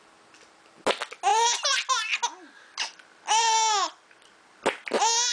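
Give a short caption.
Five-month-old baby laughing in four high-pitched, squealing bursts, each rising and falling in pitch, with a few short sharp clicks between them.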